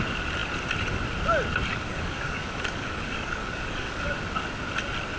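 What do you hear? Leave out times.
Kayak paddle strokes on flat river water.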